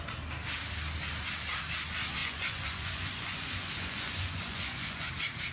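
Fireworks on a burning torito, a frame of pyrotechnics carried through the street, hissing steadily with a faint crackle as its fountains throw sparks.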